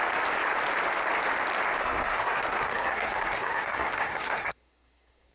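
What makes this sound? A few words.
applause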